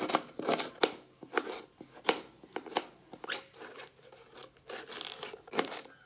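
Kitchen knife chopping red onion and then coriander leaves on a plastic cutting board: quick, uneven chops about two or three a second, a short lull past the middle, then a few more chops near the end.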